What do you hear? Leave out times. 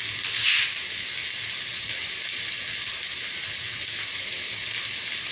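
Hot oil sizzling steadily around red lentil and chickpea flour fritters frying in the cavities of a cavity pan. Small crackling pops run through it.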